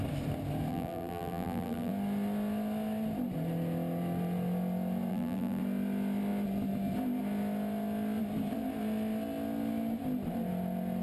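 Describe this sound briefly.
Ferrari F430's V8 engine heard from inside the cabin, driven hard on a race track.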